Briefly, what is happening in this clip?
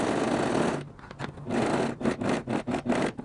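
Simple household electric sewing machine stitching a three-step (dotted) zigzag through lycra and elastic.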